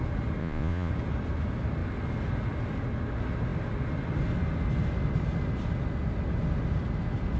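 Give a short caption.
Wind and road noise heard inside a car's cabin as it drives through a blizzard with gusts of about 70 mph: a steady noise of wind against the car mixed with engine and tyre rumble.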